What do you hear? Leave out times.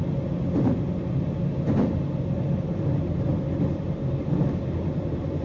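Inside a JR Hokkaido 721 series 0-subseries electric multiple unit running at steady speed: a loud, even rumble of wheels on rail with a steady hum from its thyristor phase-controlled traction equipment, broken now and then by sharp clicks from the track.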